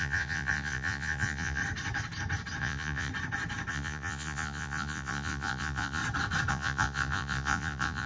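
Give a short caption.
Wicked Edge guided-sharpener stones rubbing in steady, repeated strokes along a steel pocket-knife blade. The stones are grinding the bevel on a chipped, recurved edge, working out the damage and raising a burr.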